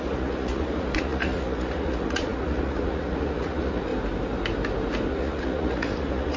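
Light, irregular clicks and taps of hard plastic scale-model kit parts being handled and pressed together by hand during a dry fit, about eight in all, over a steady low hum.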